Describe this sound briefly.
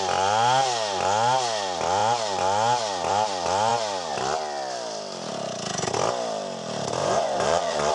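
Stihl 070 two-stroke chainsaw cutting through a felled tree trunk. The engine pitch rises and falls over and over as the throttle is worked and the chain bites into the wood.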